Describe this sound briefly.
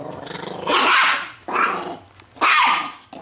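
A Chihuahua growls protectively over a T-bone steak bone, a low, rattling growl.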